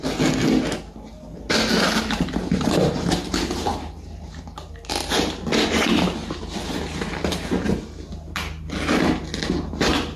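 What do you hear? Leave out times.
A sharp knife cutting along the bonded seams of a Mitre Delta pro match football's outer casing, in many short, irregular strokes.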